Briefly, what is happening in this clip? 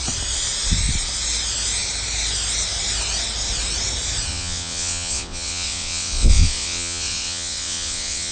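Aerosol spray paint can hissing as it sprays.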